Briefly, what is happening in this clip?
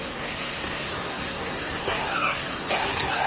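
Ten-day-old kittens mewing.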